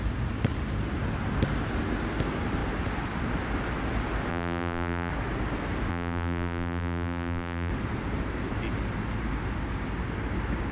Raglan St, Waterloo NSW, Australia - Basketball
Basketball on Raglan Street. Recorded with a Zoom pro mic.
New South Wales, Australia, 10 July, ~19:00